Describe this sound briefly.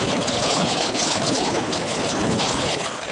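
Storm wind and heavy sea: a steady roar of wind and breaking waves against a harbour breakwater, with gusts buffeting the microphone and bringing surges of hiss now and then.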